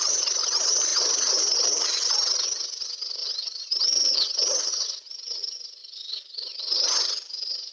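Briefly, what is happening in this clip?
Small birds chirping in short, broken bursts.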